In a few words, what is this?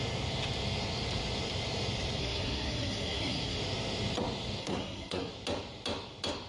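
hammer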